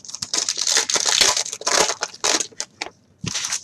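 Foil trading-card pack wrapper being torn open and crinkled by hand: a run of crackling rustles, loudest about halfway through, with a short pause near the end.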